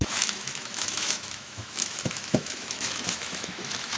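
Silver foil packaging bag crinkling and rustling as hands pull it back, with two sharp knocks a little after two seconds in.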